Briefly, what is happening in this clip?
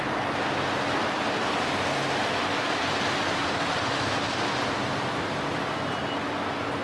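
Steady outdoor rushing noise of wind and distant town traffic.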